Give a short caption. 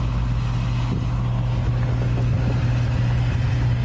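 Bobcat MT100 mini track loader's diesel engine running.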